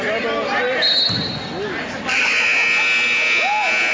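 Scoreboard buzzer in a gym gives one steady buzz of about a second and a half, marking the end of a wrestling bout, over the voices of spectators. A shorter, higher steady tone sounds about a second before it.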